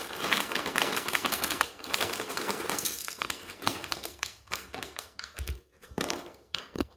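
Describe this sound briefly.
Crinkly plastic pretzel bag being handled and shaken, a dense crackling rustle.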